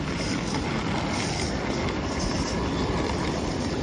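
Steady outdoor ambience of a busy city plaza: a continuous low rumble with no distinct events, with some wind on the microphone.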